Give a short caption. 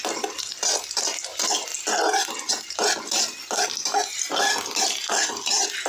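Chopped onion and tomato sizzling in hot oil in a metal kadhai.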